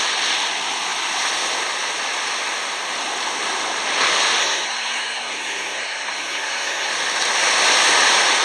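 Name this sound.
waves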